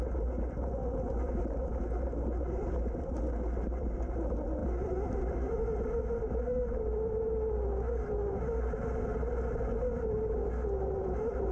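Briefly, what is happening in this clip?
Sur Ron X electric dirt bike riding on trail: the motor and chain drive whine, rising and falling in pitch with speed, over a heavy steady rumble of wind on the microphone.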